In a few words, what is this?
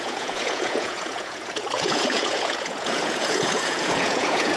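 waves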